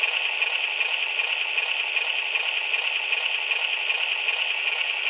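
QSI sound decoder in an HO-scale Atlas U30C model playing its diesel engine sound through a small speaker: a steady, rattly drone with no bass.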